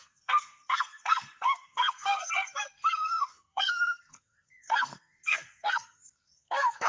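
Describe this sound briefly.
Several dogs barking and yipping in rapid, high-pitched, excited bursts as they dig into a burrow after a snake.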